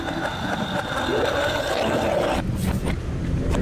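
Electric countertop blender running on watermelon and ice, played backwards. It cuts off abruptly about two and a half seconds in, followed by a few knocks.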